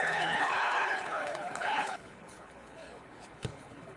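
Several people shouting at once on a rugby pitch, cut off abruptly about two seconds in; then quieter open-air background with a single thud near the end.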